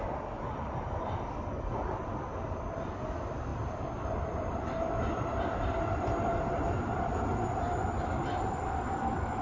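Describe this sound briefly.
Interior running sound of an Osaka Metro 23 series subway car refitted with a Hitachi IGBT VVVF inverter. The inverter and traction motors give a whine that slowly rises in pitch as the train gains speed, over steady rumbling wheel and rail noise.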